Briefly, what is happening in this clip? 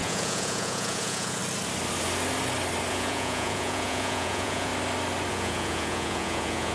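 A small aircraft's piston engine starting up and running.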